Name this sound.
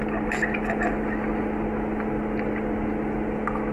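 cutlery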